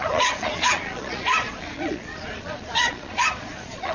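A dog barking sharply five times: three barks in quick succession, a pause of about a second and a half, then two more.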